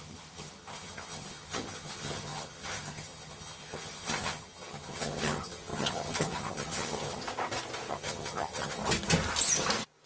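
Rustling and a quick, irregular run of knocks and thumps from a mock fistfight, cutting off abruptly near the end.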